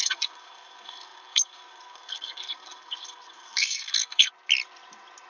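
Close-miked eating sounds: wet chewing, lip smacks and squeaky clicks from a mouth, coming irregularly and busiest near the end.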